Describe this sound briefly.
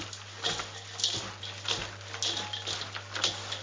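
Gloved hands mixing a chopped meat and onion filling in a large stainless steel bowl.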